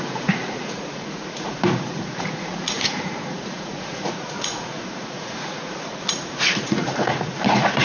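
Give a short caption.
Sparse light clicks and taps of fingers on a tablet's touchscreen and of hands handling the tablet.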